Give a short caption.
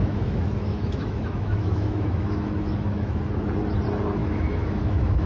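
Outdoor ambience: a steady low hum like distant traffic or machinery under a general wash of noise.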